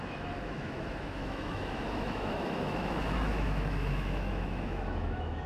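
A large vehicle passing close by: a low rumble over general traffic noise swells about two and a half seconds in and drops away just before the end.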